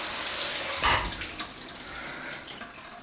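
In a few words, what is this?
noise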